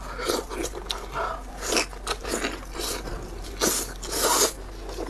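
Close-miked eating: stuffed tripe being pulled apart by gloved hands, bitten into and chewed, in irregular bursts of sticky tearing and biting.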